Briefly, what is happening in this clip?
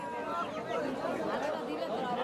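Several people talking over one another: steady chatter of voices.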